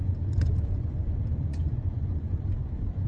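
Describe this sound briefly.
Driving noise heard inside a moving car's cabin.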